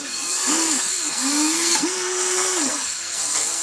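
A Huina RC excavator's motors whining in several short spurts that rise and fall in pitch as the boom and bucket move.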